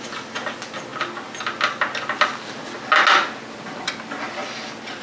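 Small double-threaded standoff screws being finger-tightened into the NZXT Kraken X62 mounting bracket on a motherboard: light scattered clicks and ticks, with one louder sharp knock about halfway through.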